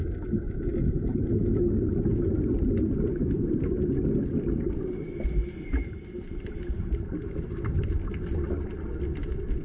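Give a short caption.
Muffled underwater rumble picked up by a GoPro in its waterproof housing, steady and low throughout.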